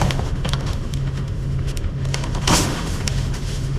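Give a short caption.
Utility knife cutting and scraping through red PEX radiant-heating tubing.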